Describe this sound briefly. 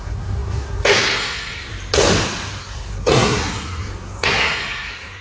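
Sneakered feet landing on a wooden floor during squat jumps.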